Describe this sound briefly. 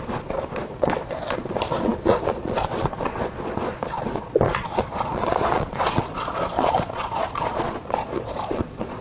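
Frost ice being bitten and chewed, close to the microphone: continuous fine crunching.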